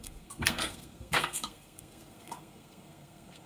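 Handling noises on a workbench: a few light clicks and taps, with two short scraping rustles about a half and one and a half seconds in, as tools and a phone display module are handled.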